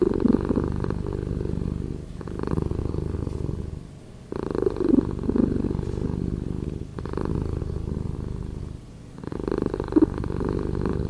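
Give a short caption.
A domestic cat purring, slowed down to a deeper, slower rumble.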